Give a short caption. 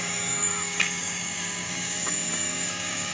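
Align T-Rex 500 electric radio-controlled helicopter in flight: a steady whine from its motor and rotor blades.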